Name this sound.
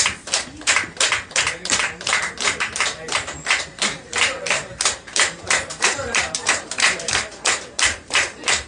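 audience clapping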